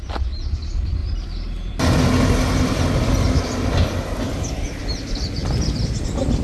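Running noise of a moving road vehicle, a dense steady rumble with a low hum, which comes in abruptly about two seconds in after a quieter stretch with a few faint clicks.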